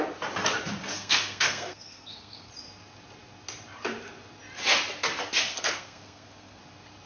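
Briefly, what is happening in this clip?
A series of short metal knocks and clatters from handling tools and parts.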